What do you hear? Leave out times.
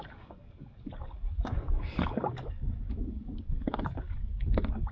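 Water slapping and lapping against the hull of a small outrigger boat, heard as many irregular sharp clicks and knocks over a steady low rumble.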